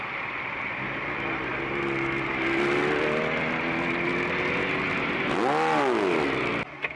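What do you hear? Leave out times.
Motorcycle engine running and revving amid street noise.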